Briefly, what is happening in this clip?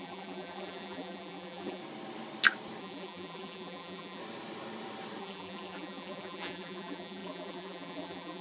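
Steady hiss of workshop background noise.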